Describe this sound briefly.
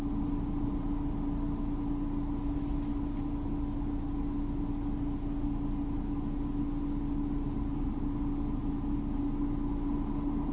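Car idling at a standstill: a steady low rumble and hum.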